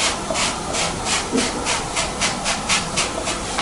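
Makeup sponge rubbing dark grey PanPastel onto Pastelmat paper in quick, even, faint strokes, about four a second, stopping shortly before the end.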